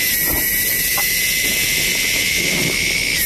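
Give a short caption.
Steady high-pitched drone of forest insects.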